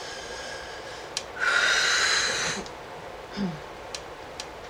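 A person lets out a long breath, a sigh, about one and a half seconds in, lasting about a second. A brief low falling vocal sound follows near the end, with a few faint ticks.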